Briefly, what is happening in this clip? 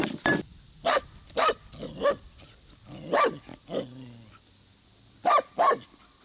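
Stone pestle pounding garlic, dill and parsley with salt in a stone mortar.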